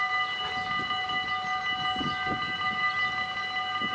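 Dutch automatic level-crossing warning bells ringing steadily with a bright, high ring. A few low rumbles come through about two seconds in and again near the end.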